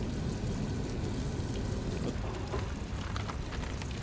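Steady low rumble with the hiss of a portable gas stove burner and a steak sizzling in the pan. From about halfway, crinkling of a plastic food package being handled.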